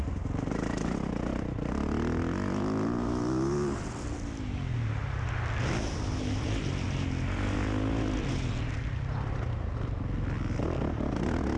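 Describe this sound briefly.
2020 Yamaha YZ450F's single-cylinder four-stroke engine ridden hard on a motocross track, the revs climbing and falling over and over with the throttle.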